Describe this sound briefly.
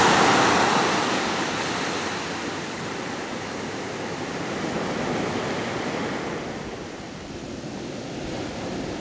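Ocean surf washing onto a sandy beach.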